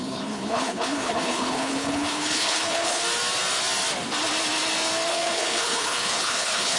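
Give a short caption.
2001 Porsche 996 GT3 Cup's 3.6-litre flat-six at racing speed.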